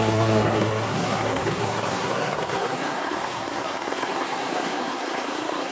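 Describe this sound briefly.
Motorcycle riding past a bike-mounted camera's microphone: a steady engine drone with wind rushing over the mic.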